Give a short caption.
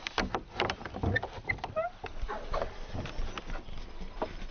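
Clicks and knocks of a ratchet strap and gear being handled in a pickup's camper bed.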